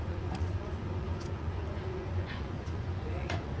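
A steady low hum in the background, with a few faint clicks and taps as battered fried green beans are handled on the sushi mat and plate.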